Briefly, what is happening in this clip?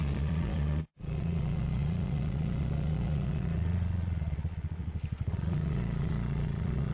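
Motorcycle engine running steadily at riding speed, heard from on the bike.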